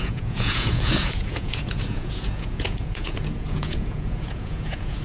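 Trading cards and a thin plastic card sleeve being handled: a soft rustle of the card going into the sleeve, then a quick run of sharp little clicks and taps of card stock and plastic about three seconds in.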